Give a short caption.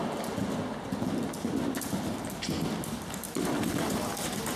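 A cantering horse's hooves thud on the sand footing of an arena.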